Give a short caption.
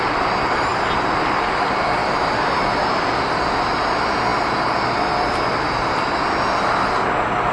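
Electric trains running through a station: a steady rolling noise with high, steady whining tones.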